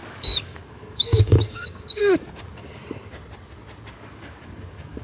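German shepherd making a few short vocal sounds in quick succession, grunts and whines, the last a whine that falls in pitch.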